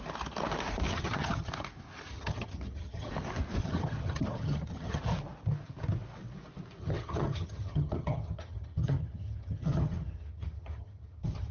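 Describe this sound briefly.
Hands handling a cardboard shipping box and the plastic supplement tubs inside it.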